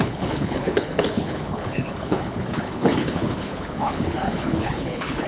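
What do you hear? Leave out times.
Busy-room hubbub: indistinct background voices over a steady noise, with scattered knocks and clicks.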